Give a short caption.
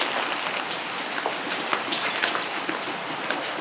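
Rain pattering on a surface: a dense, even hiss of drops with sharper individual drips, easing off gradually.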